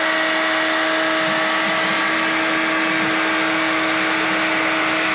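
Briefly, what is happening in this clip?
CNC router spindle running steadily with a single-flute 1/8-inch end mill cutting quarter-inch black ABS plastic sheet: a steady whine of several held tones over a hiss of cutting.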